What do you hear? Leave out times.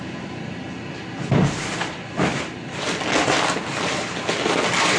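Tissue paper crinkling and rustling in irregular bursts as it is pulled back from around the sneakers in a cardboard shoebox.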